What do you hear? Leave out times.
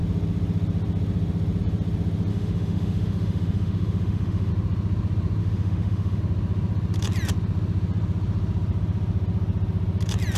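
Small single-engine propeller plane's engine and propeller droning steadily, heard from inside the cabin.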